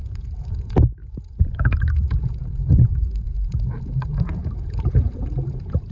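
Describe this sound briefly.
Underwater ambience heard through a camera submerged in the sea.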